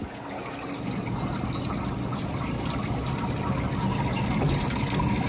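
A steady stream of hot water running from a stainless steel prep sink faucet and splashing, run to test the water heater's outlet temperature.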